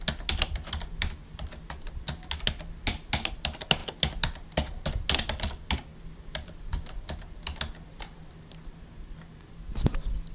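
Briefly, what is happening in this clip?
Typing on a computer keyboard: irregular keystrokes come in quick bursts with short pauses between them as words are entered.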